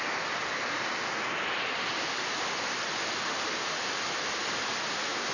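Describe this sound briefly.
Heavy rain pouring down in a dense, steady hiss, loud and unbroken.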